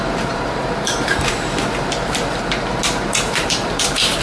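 Crisp plastic candy wrapper crinkling in the hands: irregular sharp crackles starting about a second in and getting denser toward the end.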